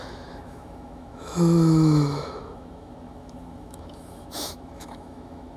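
A person's voiced exhale, a short sigh-like sound gliding slightly down in pitch, about one and a half seconds in. Fainter breath sounds come at the start and about four and a half seconds in, over a low steady hum.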